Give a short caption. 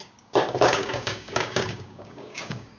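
Handling sounds at a workbench: scattered clicks and knocks of hands, a soldering iron and other tools against a copper-wound 3D-printed plastic ring.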